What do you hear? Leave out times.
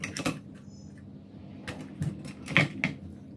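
Irregular clicks and light knocks of hands handling an induction cooker's circuit board and its parts, the board being turned over in its plastic case.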